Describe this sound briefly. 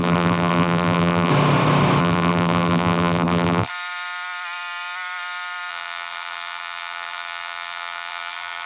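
Engine running steadily while it powers a hydraulic log loader's boom and grapple.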